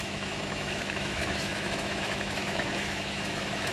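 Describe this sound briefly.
Ginger-scallion sauce simmering and sizzling steadily in a wok around raw patin fish fillets, with a steady low hum underneath.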